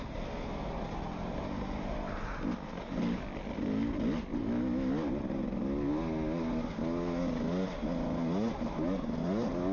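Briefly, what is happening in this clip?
Dirt bike engine heard from on the bike, revving up and down repeatedly as the rider works the throttle and shifts through a twisty trail.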